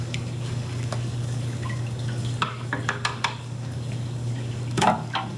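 Water dripping and trickling into a home aquarium, with scattered light drips and clicks and a sharper splash or tap about five seconds in, over a steady low hum.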